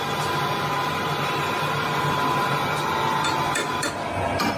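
Lathe chuck key working the chuck jaws: about five sharp metal clicks and knocks over the last two seconds. Under them, a steady hum of workshop machinery.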